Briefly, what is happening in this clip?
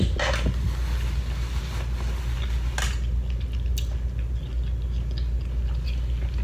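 Close-up chewing of seafood.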